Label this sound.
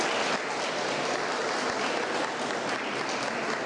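applause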